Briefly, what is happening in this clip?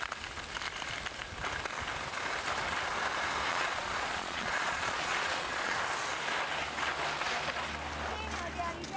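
Skis sliding and scraping over packed snow, a steady hiss with gritty crackle, mixed with wind buffeting the microphone of a moving skier.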